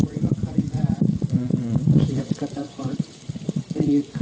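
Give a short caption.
Indistinct talking over a kitchen sink with the tap running.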